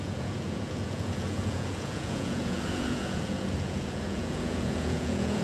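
Steady low background rumble and hiss, with one sharp click near the end as a test-lead probe is handled and fitted on a pen multimeter.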